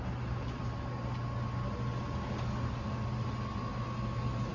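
Soft-serve ice cream machine running as soft serve is dispensed into a cone: a steady low hum, with a thin high whine from about half a second in until near the end.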